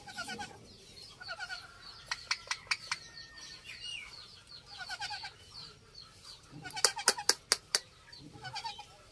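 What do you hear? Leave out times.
Indian ringneck parrots calling during courtship.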